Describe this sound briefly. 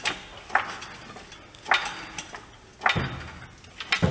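Metal clanks and knocks as a heavy truck leaf spring pack, hanging from a chain, is shifted into position by hand.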